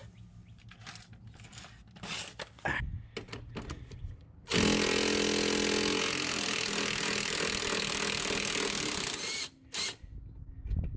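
Makita 18-volt cordless power tool running steadily for about five seconds, turning a socket on a wobble extension on an engine mount bolt. Clicks and knocks of the tool and socket being handled come before and after.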